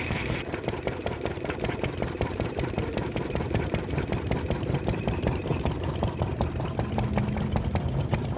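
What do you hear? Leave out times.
Vintage single-cylinder stationary engine with a Solex carburettor running steadily, its firing beats sharp and even.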